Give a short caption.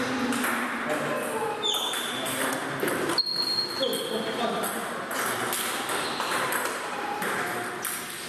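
Table tennis balls striking tables and bats: a steady scatter of short, high pings from the rallies in the hall, over background chatter.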